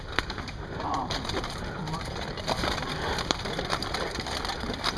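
Footsteps crunching over twigs and leaf litter on a woodland floor, with irregular sharp knocks and rustling from a hand-held camera carried on the move.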